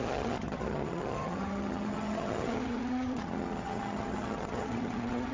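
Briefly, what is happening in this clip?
Citroën C2 R2 rally car engine, heard from inside the cabin, accelerating hard through the gears: its pitch climbs and drops back at each of about five upshifts.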